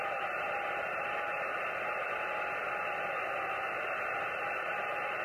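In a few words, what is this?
radio receiver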